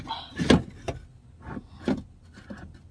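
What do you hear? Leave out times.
Irregular knocks, clunks and scraping as a replacement window regulator and motor are worked by hand up into the sheet-metal door cavity of a 2007 Saturn Vue.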